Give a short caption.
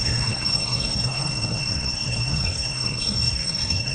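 Steady high-pitched insect drone in two constant tones, with short falling chirps scattered through it and a low steady rumble beneath.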